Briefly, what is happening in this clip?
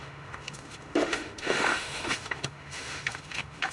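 A large cardboard box and paper bags rustling and knocking as they are pulled off a car's back seat.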